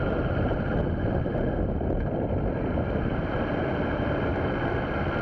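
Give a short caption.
Kawasaki Ninja 650R parallel-twin running at road speed, with loud, steady wind noise over the microphone.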